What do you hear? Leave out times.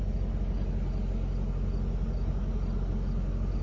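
Large diesel engine idling steadily.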